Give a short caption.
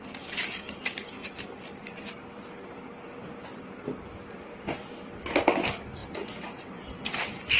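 Light handling noise: scattered small clicks, taps and rustles.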